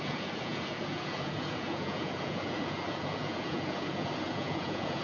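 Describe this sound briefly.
Ice cream roll machine's R32 refrigeration unit running: the compressor and condenser fan give a steady mechanical running noise with a faint thin whine, as the steel pan freezes over.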